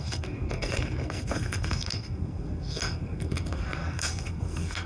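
A photocard being slid into a plastic binder sleeve pocket: faint scraping and crinkling of the plastic, with a few sharp clicks, the loudest about halfway through and a second later, then the sleeve page being turned near the end.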